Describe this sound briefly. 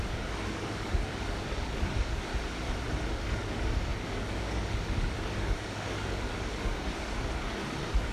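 Grated raw potato tikkis sizzling steadily in hot mustard oil in a pan, over a low rumble.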